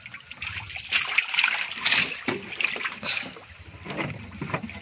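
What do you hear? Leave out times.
Water splashing and sloshing in a boat's flooded fish hold full of live fish, in irregular splashes.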